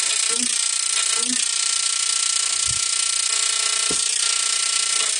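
High-voltage electrical discharge driving plasma through a clear plastic tube: a steady, high electrical buzz with a handful of sharp crackles scattered through it.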